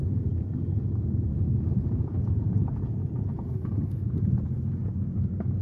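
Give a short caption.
A car driving slowly on a gravel road, heard from inside the cabin: a steady low rumble of engine and tyres, with scattered ticks of gravel under the tyres.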